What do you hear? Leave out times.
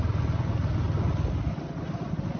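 Motorcycle engine running steadily while riding a bumpy dirt track.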